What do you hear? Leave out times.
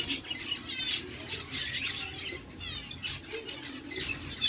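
Aviary birds chirping, many short calls overlapping.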